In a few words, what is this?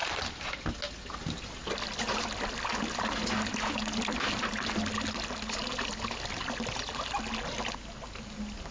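rooster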